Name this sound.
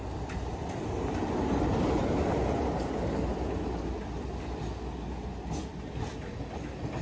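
diesel locomotive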